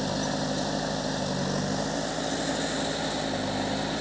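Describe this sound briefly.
JCB 3DX backhoe loader's diesel engine running steadily while the backhoe arm digs earth, its note shifting a little now and then as the hydraulics take load.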